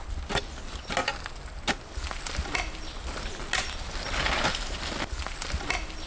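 Irregular sharp cracks and snaps of plant stalks and woody debris, about one a second, with a burst of leaf rustling about four seconds in, as arrowroot plants are broken down to get at their tubers.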